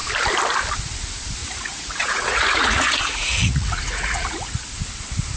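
Shallow stream water splashing and sloshing in three short bursts, over an irregular low rumble on the microphone.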